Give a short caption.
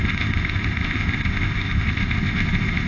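BBV2+2 hovercraft's engine and fan running loud and steady.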